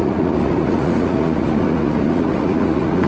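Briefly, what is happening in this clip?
Steady low mechanical rumble and hum. A few faint clicks sit on top.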